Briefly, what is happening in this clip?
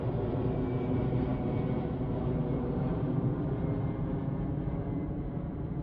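Airplane passing overhead.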